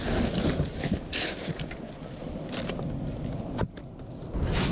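A cooler box being handled on a pebble beach: scattered crunching and scraping of stones over a steady wind and surf hiss, with one sharp click about four seconds in.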